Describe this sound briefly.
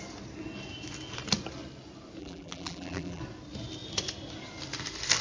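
Stiff plastic craft wire rubbing and clicking against the plastic weave as it is pulled through a tape basket, with a few sharp clicks.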